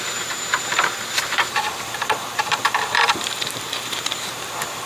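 Scattered light clicks and taps at an uneven pace, from a plastic cup of epoxy and small tools being handled. The loudest click comes about three seconds in.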